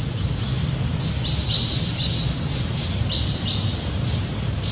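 Bird chirping: a run of short, high chirps repeated every half second or so, starting about a second in, over a steady low background rumble. A short falling call comes at the very end.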